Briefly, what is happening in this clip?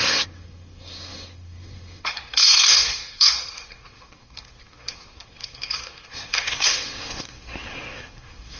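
Makita angle grinder with a cutoff wheel cutting through a steel cap screw to shorten it: a steady high whine with a grinding rasp.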